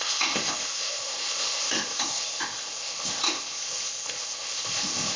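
Sliced onions sizzling in hot oil in a pressure cooker pan, stirred with a spatula. The spatula knocks and scrapes against the pot at irregular moments, about eight or nine times, over a steady frying hiss.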